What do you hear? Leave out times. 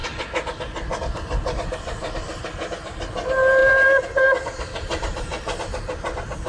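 A diesel multiple-unit train running.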